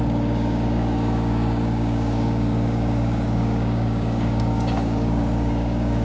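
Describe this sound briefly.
Kobelco SK17SR mini excavator's diesel engine running steadily at working revs while the arm and bucket dig, heard close from the operator's seat.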